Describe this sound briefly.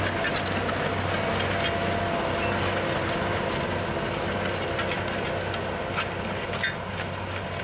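Farm tractor's diesel engine running steadily under load while pulling a disc harrow through dry soil, growing gradually fainter.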